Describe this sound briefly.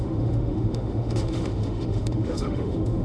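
A steady low rumble.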